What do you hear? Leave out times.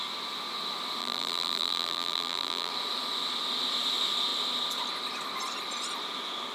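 Doha Metro train running through a tunnel, heard from inside the front car: a steady high-pitched electric drive whine with a couple of fixed lower tones over even running noise.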